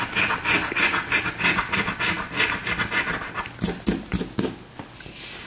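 Scratch-off lottery ticket being scratched, a quick run of short rasping strokes, several a second. The scratching stops about three-quarters of the way through.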